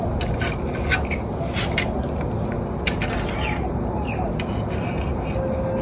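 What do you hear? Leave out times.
Outdoor background with scattered short chirps typical of small birds, mixed with irregular sharp clicks.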